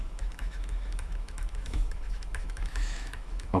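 Stylus tapping and scratching on a tablet screen during handwriting: an irregular string of light clicks over a low steady hum.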